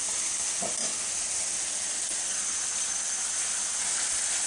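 Chicken and potato curry sizzling gently in a metal karahi on the stove, with a single spoon knock against the pan about a second in.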